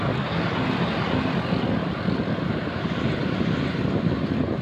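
Wind buffeting the microphone of a camera riding on a moving bicycle: a loud, steady, rough rumble.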